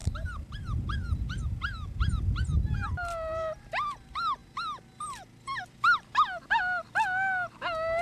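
Wolf pup howling: a fast string of short, high yips that rise and fall, about three a second, over a low rumble. About three seconds in they turn into louder, longer, lower howls that waver and are held.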